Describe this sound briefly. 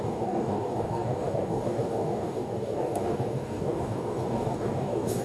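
SMRT C651 electric metro train running along the line, heard from inside the passenger car: a steady low rumble of wheels on rail and running gear.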